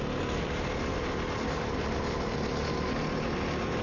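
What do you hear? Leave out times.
Racing kart's engine running under load, heard onboard, its pitch rising and falling slowly with throttle and speed through the corners, over a steady rush of wind and tyre noise.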